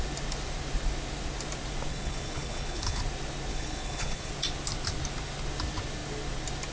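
Scattered, irregular clicks of a computer keyboard and mouse, a dozen or so, over a low steady hum.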